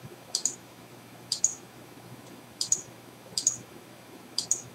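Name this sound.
computer mouse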